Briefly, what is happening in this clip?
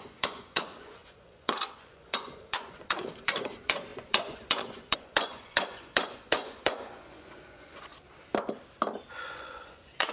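Hammer blows on steel sawmill carriage axle hardware.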